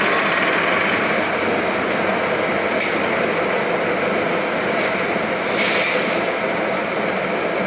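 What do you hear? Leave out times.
Chain link fence machine running.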